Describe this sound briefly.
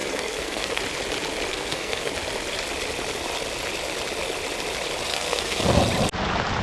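Heavy, steady rain, made up of several stretches spliced together.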